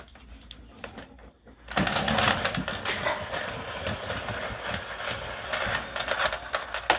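Automatic cord rewind of a Bissell CleanView Swivel Pet Rewind upright vacuum reeling in its power cord: a noisy whir with rapid clicking that starts about one and a half seconds in and stops abruptly just before the end.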